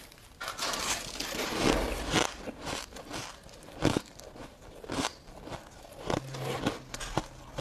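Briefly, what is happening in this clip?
Soft white frost ice being bitten and chewed close to a lapel microphone.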